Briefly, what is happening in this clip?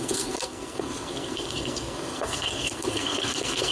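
Knife blade scraping, prying and tearing at the cardboard of an eyeshadow palette to lift out the metal eyeshadow pans, with irregular sharp clicks and scratches throughout and no steady rhythm.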